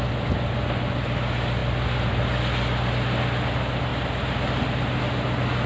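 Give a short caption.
Longline tuna boat's engine running steadily underway, a loud low drone, with wind and rushing sea noise over it.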